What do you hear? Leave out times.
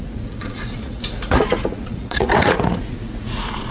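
Metal CPU cooler parts handled on a desk.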